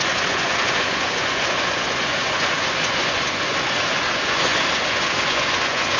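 Steady hiss of falling rain, with a fine, even crackle of drops.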